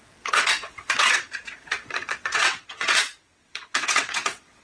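Short plastic clicks and clatter from a cassette being handled in the tape well of a Pioneer CT-W205R cassette deck: the test tape is taken out, turned over and put back in. The clatter comes in a series of quick bursts with a short pause a little after the middle.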